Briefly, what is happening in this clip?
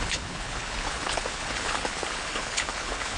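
Steady rain falling on a tent canopy.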